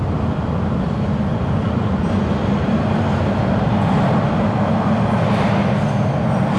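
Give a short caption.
MBTA Red Line subway train pulling into an underground station.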